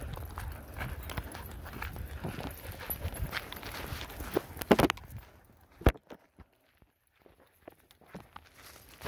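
Footsteps crunching on a gravel path with a low rumble under them, then a few sharp knocks about four and a half and six seconds in. The sound drops almost to nothing for a couple of seconds, and faint steps return near the end.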